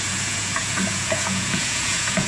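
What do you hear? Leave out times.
Wooden spatula tapping and scraping against a nonstick pot while onion, garlic, ginger and tomato sauté in hot oil with a steady sizzle.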